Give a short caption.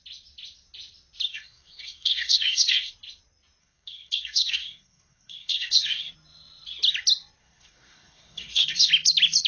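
Bar-winged prinia (ciblek) singing: over a dozen loud bursts of fast, high-pitched chirps and trills with short pauses between them.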